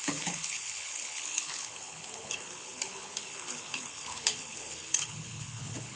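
Chopped garlic sizzling faintly in hot ghee in a small steel tadka pan, frying toward golden for a tempering. A metal spoon stirs it, clicking against the pan now and then, a few louder clicks near the end.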